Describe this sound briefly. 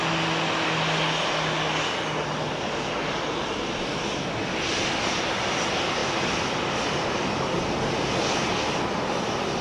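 Boeing 737 airliner taxiing, its CFM56 jet engines running at low power.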